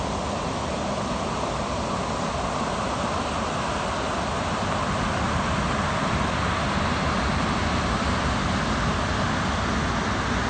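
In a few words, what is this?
ocean surf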